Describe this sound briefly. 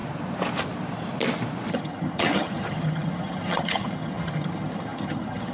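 A baseball popping into leather gloves.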